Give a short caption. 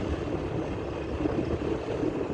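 Wind buffeting the microphone on a moving motor scooter, over the running of small scooter engines, rising and falling unevenly.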